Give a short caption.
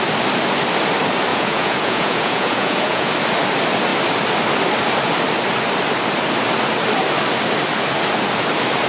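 Waterfall and river water rushing in a steady, even roar of falling water that does not change.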